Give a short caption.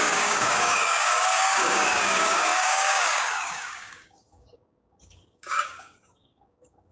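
Handheld power drill running under load through one long drilling pass, its motor whine wavering and sagging in pitch as it bites.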